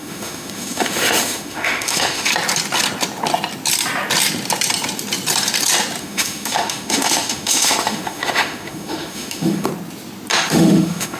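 Reed pens and small tools clicking and rattling against each other and the sides of a wooden pen box as a hand rummages through it, a fast irregular run of small clicks, with one sharp knock near the end.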